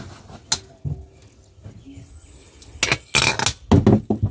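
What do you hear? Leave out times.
Small metal clicks and taps as a pressure cooker's whistle weight is handled and fitted onto the vent pipe of its stainless-steel lid.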